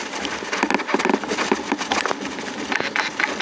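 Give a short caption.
Riding noise of a bicycle on a rough forest track.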